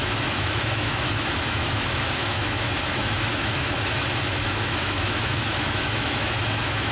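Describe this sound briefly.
A kitchen fan running with a steady whirring and a low hum, over a wok of stir-fried noodles.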